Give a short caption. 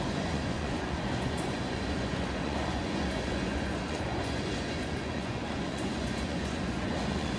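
Freight train's tank cars and covered hopper cars rolling past on a curve.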